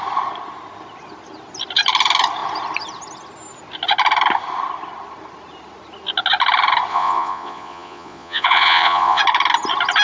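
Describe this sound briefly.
Sandhill cranes calling.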